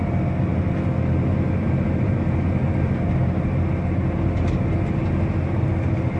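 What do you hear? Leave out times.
John Deere tractor engine running steadily, heard from inside the closed cab as an even low drone.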